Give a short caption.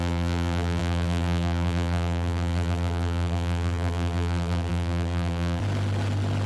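Rolls-Royce Merlin V12 aero engine running on a test rig with its propeller turning.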